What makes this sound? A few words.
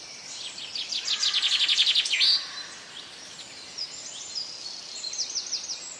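bark horn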